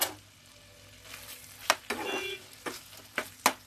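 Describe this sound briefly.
Metal spatula stirring chicken pieces in a wok of oily masala, with irregular scrapes and clicks of metal on the pan over a faint sizzle of the oil.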